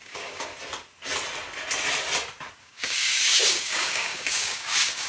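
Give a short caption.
Rotary cutter rolling through fabric on a cutting mat, in a series of short, faint strokes with brief pauses between them.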